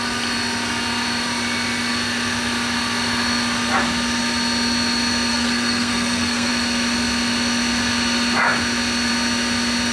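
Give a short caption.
2005 Haas Mini Mill CNC vertical mill running with a steady machine hum and whine.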